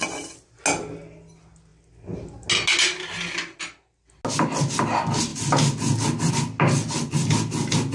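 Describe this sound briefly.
Stone roller rubbed back and forth over dried red chillies on a flat silauto grinding stone: a rough, rhythmic scraping grind.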